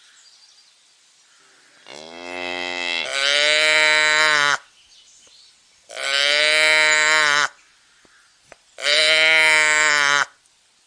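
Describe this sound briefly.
Cattle mooing.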